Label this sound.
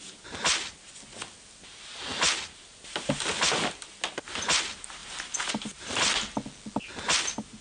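knocks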